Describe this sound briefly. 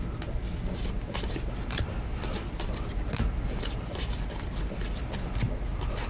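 2019 Legacy football trading cards being flicked through by hand and laid onto piles on a table: quiet, irregular clicks and slaps of card stock, with a few sharper ones now and then.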